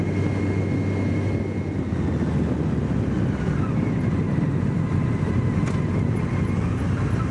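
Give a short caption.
Motorcycle engine running at speed under a rush of wind noise.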